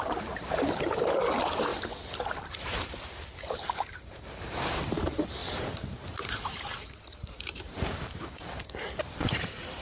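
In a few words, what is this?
water slosh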